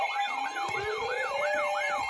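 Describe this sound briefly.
Several weather alert radios alarming at once for a severe thunderstorm warning.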